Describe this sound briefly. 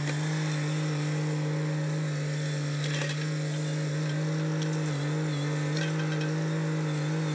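Kubota BX sub-compact tractor's three-cylinder diesel engine running at a steady, unchanging pitch while the loader's stump bucket digs out and lifts a stump, with a few faint knocks from the bucket and roots.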